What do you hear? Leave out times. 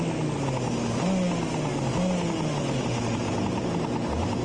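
Several 125cc two-stroke shifter kart engines running at idle and being blipped, their pitches rising and falling over one another above a steady idle drone.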